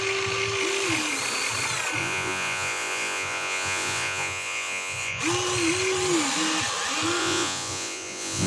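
Huina 1594 RC excavator's electric motors and gears whining as the boom, arm and bucket move. The pitch rises and falls in short stretches as functions start and stop, with a brief break about five seconds in.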